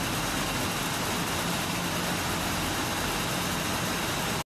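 Steady machinery noise of a juice bottling line in a factory hall: an even hiss and hum with faint steady tones and no distinct clinks. It cuts off suddenly near the end.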